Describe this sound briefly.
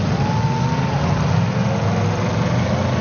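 Several demolition derby cars' engines running and revving, rising and falling in pitch.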